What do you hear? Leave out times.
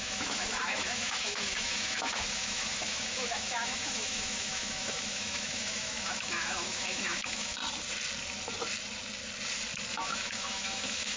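Food sizzling in a hot, blackened wok while a metal spatula stirs and scrapes through it. Sharp clinks of the spatula striking the pan come every so often over the steady hiss.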